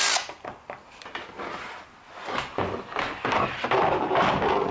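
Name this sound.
impact ratchet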